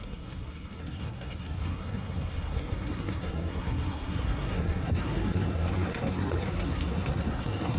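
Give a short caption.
Spinning cloth brushes of an automatic car wash scrubbing against the car's body and windows, heard from inside the cabin: a steady rumbling wash that grows louder.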